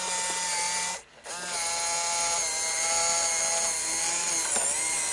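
JVC VHS-C camcorder's tape transport mechanism running with a steady motor whine. It stops briefly about a second in, starts again with its tones sliding up to speed, and cuts off just before the end, as play and pause are cycled. The freshly oiled idler pulley, once stiff, now turns freely and the transport works as it should.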